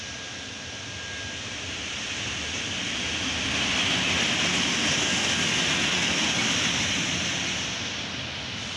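PKP EP09 electric locomotive passing close by on the track. Its rushing noise builds to a peak about three and a half to six and a half seconds in, then eases off.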